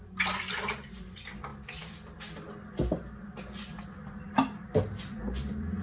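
Heavy cream poured from a carton into a measuring cup and a plastic blender jar, a splashing liquid pour. Then a few sharp knocks as the cup and carton are set down.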